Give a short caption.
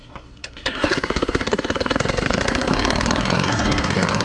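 An engine cranking with uneven, rapid chugs.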